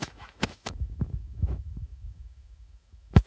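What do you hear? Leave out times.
Handling noise from a handheld camera being swung about.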